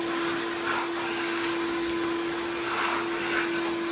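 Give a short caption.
Ridgid 16-gallon wet/dry shop vacuum running with a steady motor whine. Irregular crackling rattles come as dry leaves and debris are sucked up the hose.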